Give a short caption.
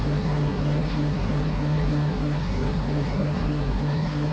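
A steady low mechanical hum with several fixed pitches, unchanging throughout, with a few faint clicks of a fork against an aluminium pan as noodles are tossed.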